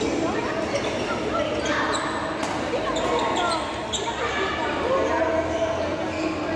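Badminton rally: several sharp racket strikes on the shuttlecock, with sneakers squeaking on the court floor, in a large echoing hall with voices chattering in the background.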